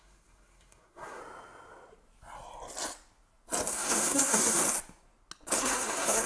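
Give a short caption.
A person slurping hand-cut kalguksu noodles in several loud rushing pulls.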